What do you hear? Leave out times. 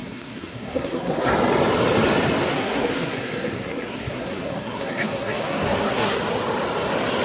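Sea waves breaking and surf washing up over rocks and sand, swelling and easing as each wave comes in, with wind buffeting the microphone.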